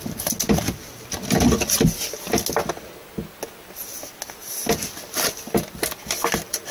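Scattered light clicks, taps and rustles of plastic as a hockey card and its clear sleeve are handled and fitted into a rigid clear plastic card holder.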